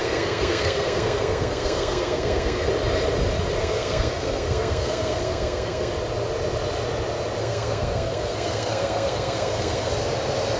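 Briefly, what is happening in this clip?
Boeing 767-300ER's General Electric CF6-80C2 turbofans running at taxi power as the airliner rolls past close by: a steady jet rumble with a high fan whine.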